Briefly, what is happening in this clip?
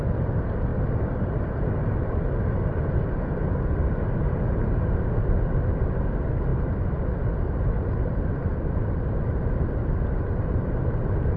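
Steady low rumble of distant surf breaking on the beach at low tide.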